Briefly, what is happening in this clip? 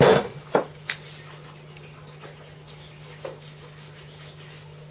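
Small tools handled on a mini lathe's bare bed.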